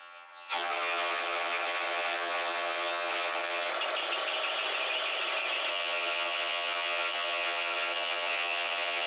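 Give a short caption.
A few light clicks.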